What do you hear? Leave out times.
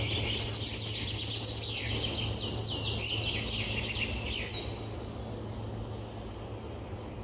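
Small songbirds singing.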